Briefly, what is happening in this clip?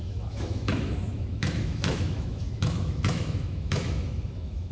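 Basketball bouncing several times at an uneven pace.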